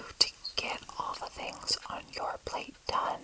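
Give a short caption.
A woman's close-up inaudible whispering, with frequent small clicks.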